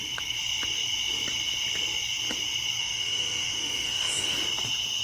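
Steady chorus of night insects holding several unbroken high tones, with a few faint clicks of a plastic tube being handled in the first half.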